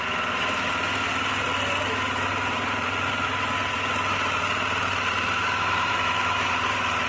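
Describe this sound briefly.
Honda CB 300R single-cylinder engine idling steadily, freshly rebuilt with a new cylinder head. The throttle is left untouched while the fuel injection relearns its settings after the throttle body and sensors were disconnected.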